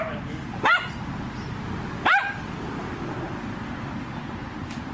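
A dog barking three short times in the first couple of seconds at a push reel lawnmower, over a steady low background noise.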